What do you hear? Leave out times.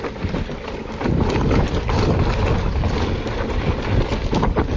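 Mountain bike riding downhill over rough trail: wind buffeting the microphone over a steady rumble of tyres and a constant clatter of small knocks and rattles from the bike.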